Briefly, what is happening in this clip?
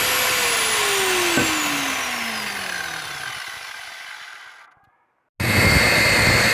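Bosch angle grinder running and grinding truck leaf-spring steel: a loud steady whine under a harsh grinding hiss.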